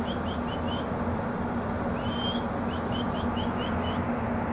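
Steady low hum of a ship's machinery with a wash of wind and sea noise on deck. Over it, a repeating high call: a rising whistle followed by a quick run of five or six short chirps, heard twice.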